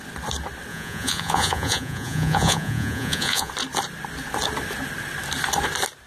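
Glossy paper catalogue pages being handled and turned, a string of light clicks and paper rustles. The sound drops out abruptly near the end.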